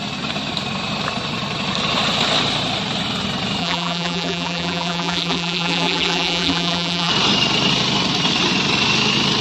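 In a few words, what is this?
pickup truck engine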